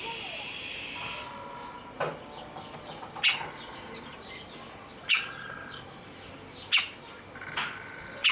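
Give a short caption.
Middle spotted woodpecker nestling calling from its nest hole.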